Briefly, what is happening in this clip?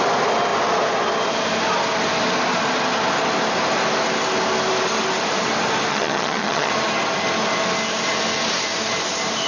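Tsugami TA3 horizontal machining center running with its coolant nozzles spraying: a steady mechanical hum with a constant whine, over the hiss and splash of coolant.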